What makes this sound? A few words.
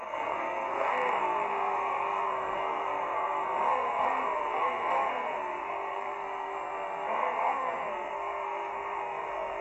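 model engine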